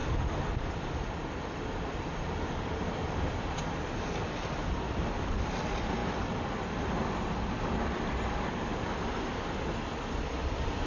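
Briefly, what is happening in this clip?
Longboard urethane wheels rolling fast on coarse asphalt, a steady rumbling road noise, with wind buffeting the microphone.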